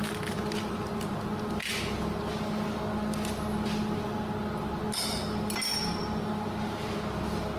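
A steady low hum with a few short, sharp handling sounds: one about one and a half seconds in and two close together around five seconds in, as chocolate decoration strips are handled on a plastic sheet and cut with a knife.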